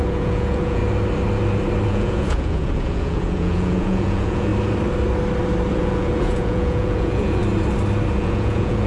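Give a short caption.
Sherp amphibious off-road vehicle's diesel engine running steadily, heard from inside the cab as it drives over river ice. The engine pitch shifts slightly a few times, with a few faint clicks.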